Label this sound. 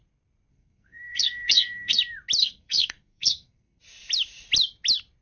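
bird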